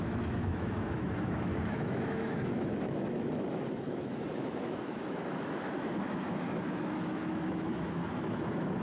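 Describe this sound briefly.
Siemens Combino low-floor tram running, heard from inside: a continuous rumble of wheels on the rails, with the electric drive whining in tones that rise, hold and fall as the tram speeds up and slows.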